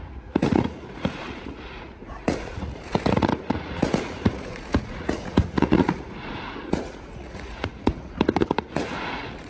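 Fireworks going off: a string of sharp bangs and crackling pops, with a quick rapid run of crackles about eight seconds in.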